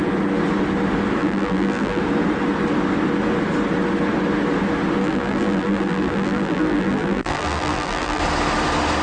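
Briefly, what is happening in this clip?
Railway locomotive standing with its engine idling, a steady hum.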